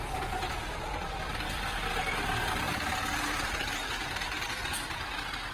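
Diesel engine of a Hoa Mai light dump truck running as the truck pulls away, a little louder about two to three seconds in.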